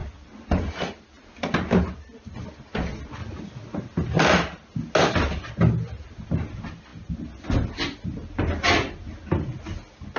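Footsteps going down a staircase: a string of uneven thuds and scuffs about once a second, with a sharp knock about halfway through.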